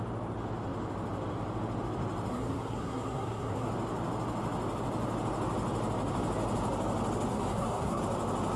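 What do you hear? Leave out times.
An Intercity 125 high speed train's Class 43 diesel power car running past at close range, its engine hum over the rumble of the train on the track.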